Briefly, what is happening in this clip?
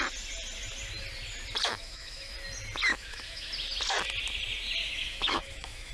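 Small forest songbirds singing and chirping throughout, with scattered short sharp calls or clicks.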